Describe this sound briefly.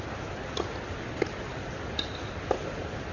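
Tennis ball hit back and forth by rackets in a quick volley rally.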